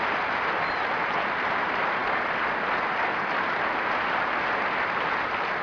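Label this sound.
applause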